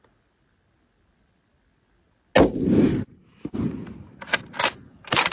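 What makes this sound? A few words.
rifle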